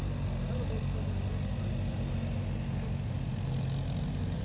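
Off-road vehicle engine running steadily at a low, even speed.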